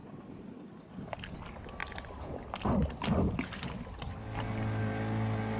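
Small outboard motor on a flat-bottomed fishing boat running steadily at an even pitch, starting about four and a half seconds in. Before it come a few knocks and clatter.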